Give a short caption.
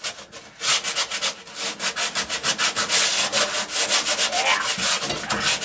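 Drywall sandpaper rubbed by hand over the rusty sheet-steel cab floor pan around the pedals of a 1972 Chevy C10, in rapid back-and-forth strokes.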